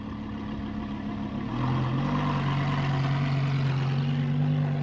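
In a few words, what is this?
car engine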